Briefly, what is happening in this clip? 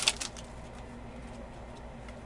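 Trading cards handled and flipped through by hand.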